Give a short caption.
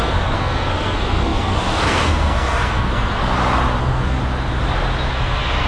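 Road noise from a moving car: steady tyre and wind rumble.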